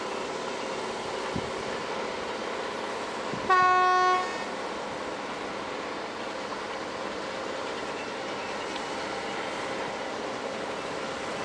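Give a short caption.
Steady din of heavy machinery and a slowly rolling freight train as sand is loaded into railway hopper wagons, with wagon clatter.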